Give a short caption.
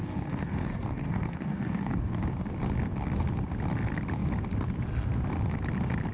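Wind buffeting the microphone of a camera carried on a moving bicycle, a steady low rumble throughout.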